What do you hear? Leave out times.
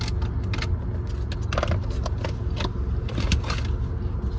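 Scattered light clicks and scrapes of handling food, a plastic takeout container and a plastic water bottle, over the steady low hum inside a car.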